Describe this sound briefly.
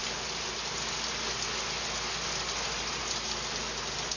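Heavy rain pouring down in a steady, dense hiss: a summer downpour.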